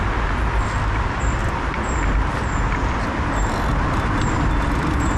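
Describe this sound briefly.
Riverbank ambience: a steady rushing noise with a low rumble.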